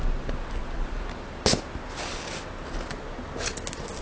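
Handling noise of a shrink-wrapped cardboard box turned in the hands, the plastic film rustling, with one sharp click less than halfway through and a few lighter clicks near the end.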